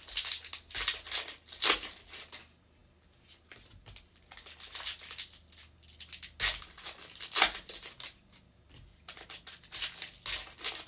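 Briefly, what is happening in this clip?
Trading card pack wrappers being torn open and crinkled, and cards handled: a string of irregular rustles and clicks.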